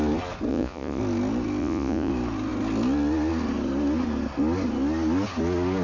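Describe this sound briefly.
Beta 200RR two-stroke enduro motorcycle engine revving up and down in quick, repeated throttle bursts while crawling through a tight, rutted trail.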